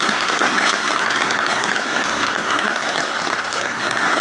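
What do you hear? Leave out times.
Audience applauding, a dense patter of many hands clapping that slowly dies down.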